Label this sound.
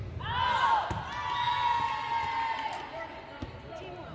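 volleyball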